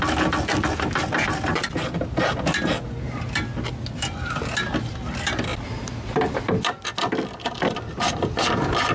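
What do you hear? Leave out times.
Hand socket ratchet clicking in quick runs of rapid ticks as nuts are run down on the front coilover's mounting bolts.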